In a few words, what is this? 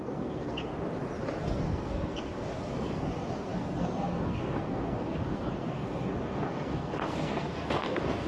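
footsteps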